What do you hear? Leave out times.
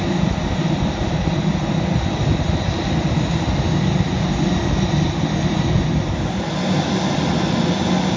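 Steady aircraft noise of an Airbus A320neo heard from inside the cabin.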